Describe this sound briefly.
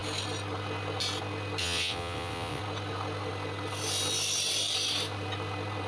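Wood lathe motor humming steadily while a hand chisel cuts the spinning coconut-wood blank in short, irregular scraping strokes.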